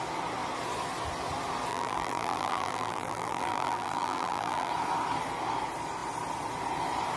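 White handheld hair dryer running steadily at close range: a rush of air with a steady whine, blowing on a cat's wet fur.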